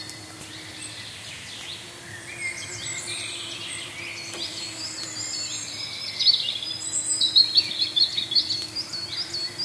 forest after rain 210429 0075
Forest birds singing after rain in april.
ambient, nature, birdsong, bird, ambience, ambiance, spring